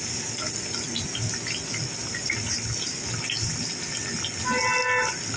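Thekua (wheat-flour and sugar cakes) deep-frying in oil over a low flame: a faint, steady sizzle with scattered small ticks and pops. About five seconds in, a short high-pitched tone sounds briefly.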